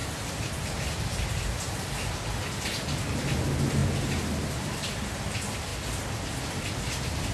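Rain falling on a tin roof: a steady patter with scattered louder drops. A low rumble of thunder swells and fades about three to four and a half seconds in.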